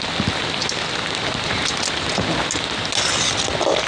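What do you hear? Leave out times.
Metal utensils stirring the thick chowder in an open camp pressure cooker, with a few sharp clinks against the pot, over a steady background hiss with scattered crackles.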